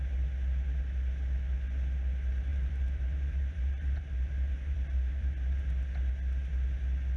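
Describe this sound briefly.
Small high-wing propeller plane's engine droning steadily in flight, a deep, even hum with no change in pitch.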